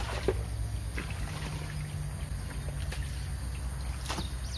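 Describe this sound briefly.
A hoe digging wet ditch mud and dumping it into a wheelbarrow.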